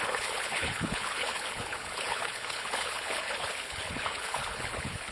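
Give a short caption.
Dogs splashing as they bound and wade through shallow sea water, over a steady wash of small waves.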